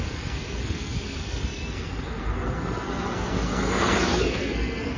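Road traffic on a city street: a steady noise of passing cars, with one vehicle swelling louder as it goes by about four seconds in.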